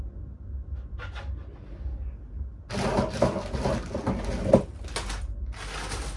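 A plastic bag crinkling and rustling as metal hinges and screws are taken out of it, starting about two and a half seconds in, with one sharp click near the middle. A second stretch of rustling follows a short pause, with light metal clinking of the hardware.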